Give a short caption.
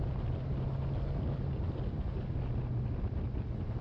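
Motorcycle engine running at cruising speed, heard from on the bike, with wind buffeting the microphone. The engine note steps up and down a few times as the speed changes.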